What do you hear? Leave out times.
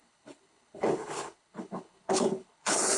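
Ryobi cordless drill-driver running screws into a plastic trap housing.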